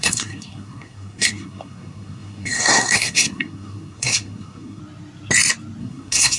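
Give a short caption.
Close-up eating sounds of a person eating instant noodles: many short wet mouth clicks and smacks while chewing.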